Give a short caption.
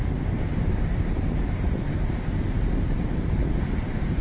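Steady wind noise on the microphone on the open deck of a moving ferry, a low, even rush.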